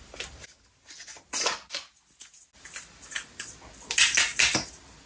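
Short, sharp clicks and crackles in an irregular series from small objects being handled up close, with the loudest in a quick cluster about four seconds in.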